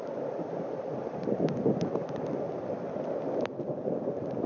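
Muddy storm runoff pouring through the gaps of a boulder retaining wall: a steady rush and splash of water. A few sharp clicks cut through it, the loudest about three and a half seconds in.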